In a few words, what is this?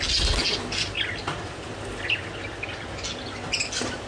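lovebird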